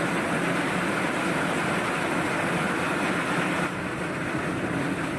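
Steady hiss of heavy rain, with an auto-rickshaw's engine running as it drives through flood water on the street.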